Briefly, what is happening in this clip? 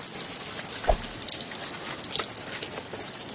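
Water splashing and trickling as a bather pours it from a bowl over herself.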